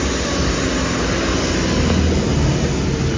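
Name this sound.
traffic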